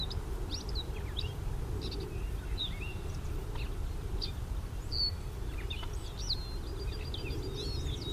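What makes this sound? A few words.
songbird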